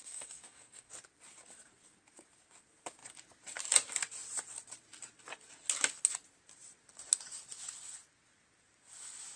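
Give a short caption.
Hands handling a coil-bound paper journal: the plastic sleeve of a bead-filled shaker pocket crinkling and paper pages being turned, in irregular short rustles with brief pauses.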